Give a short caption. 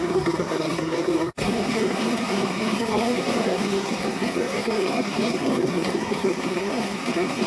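Electric stand mixer running steadily at speed, whipping egg whites for a sponge cake.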